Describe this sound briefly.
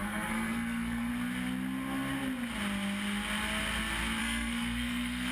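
Race car's engine heard from on board, pulling hard with revs climbing and dropping sharply at each upshift, several times over.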